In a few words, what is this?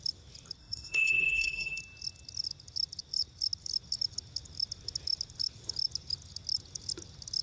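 cricket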